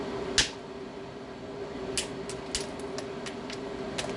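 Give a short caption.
Hammerstone knapping a stone biface: sharp stone-on-stone clicks and taps at an irregular pace.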